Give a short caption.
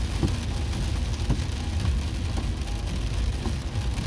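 Heavy rain hissing and pattering on a car's windshield and roof, heard from inside the moving car over the steady low rumble of engine and tyres on the wet road. The windshield wipers sweep across the glass throughout.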